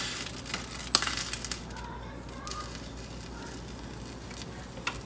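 Plastic zip-top bag crinkling as it is handled, in two short bursts within the first two seconds, then faint room tone.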